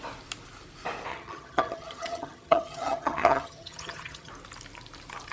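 A spatula scraping and clinking against metal pans as pesto-coated cherry tomatoes are scraped from a frying pan into a stainless steel saucepan of cooked penne and stirred in. The scrapes and clinks come in a busy cluster during the first half and die down after about four seconds.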